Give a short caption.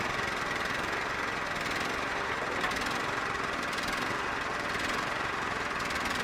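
ZIL-5301 'Bychok' tow truck's diesel engine running.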